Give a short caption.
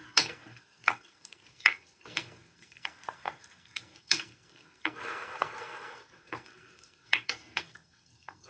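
Spoons scraping and clicking against ceramic bowls as soupy curry rice is stirred and scooped, with stretches of wet eating sounds.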